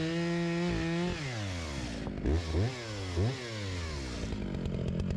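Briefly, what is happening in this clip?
New Stihl MS 881 Magnum, a 122 cc two-stroke chainsaw, cutting through a red oak log at full throttle during its break-in, holding a steady pitch under load.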